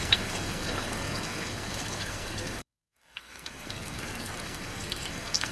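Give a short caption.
Water trickling and dripping from a sandstone rock overhang into a shallow pool: a steady splashing hiss with single louder drops now and then.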